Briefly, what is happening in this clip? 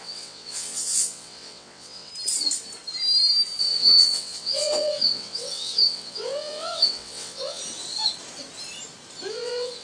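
German Shepherd whining.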